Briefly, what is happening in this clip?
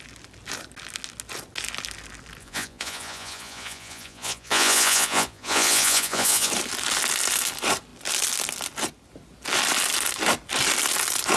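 Hands squishing, squeezing and stretching fluffy cloud slime mixed with polymer clay slices, giving crackly, crinkly crunching in repeated bursts.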